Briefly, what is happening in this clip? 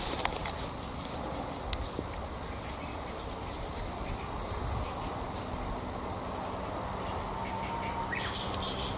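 Steady, high-pitched insect chorus, shrilling without a break over a faint outdoor hiss.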